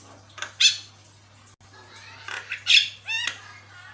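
Caged Javan myna (jalak kebo) calling: a short sharp call about a second in, then a run of harsh squawky calls ending in a quick rising warbled note around three seconds in.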